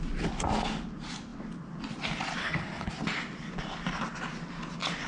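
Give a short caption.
Pages of a large softcover book being turned by hand.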